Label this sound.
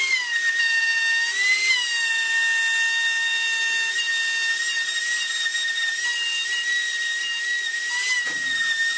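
trim router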